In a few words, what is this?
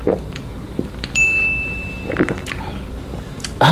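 drinking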